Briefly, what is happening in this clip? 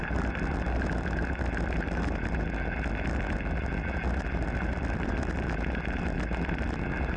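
Mountain bike rolling along a packed dirt trail: steady tyre rumble and rattle of the bike, with a constant hum over it and wind buffeting the action camera's microphone.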